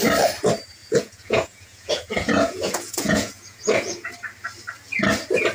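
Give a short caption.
Piglets suckling at a sow, making many short grunts and squeaks in quick, irregular succession.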